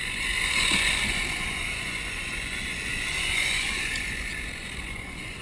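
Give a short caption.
Radio-controlled car driving at a distance, its motor whine rising and falling as it speeds up and slows, with wind rumbling on the microphone.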